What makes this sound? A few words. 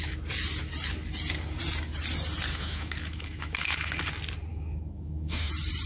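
spray can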